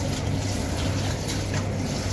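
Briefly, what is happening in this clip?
Kitchen tap running into a plastic basin as rice is rinsed in it, with water splashing and sloshing; the flow thins or pauses briefly a few times.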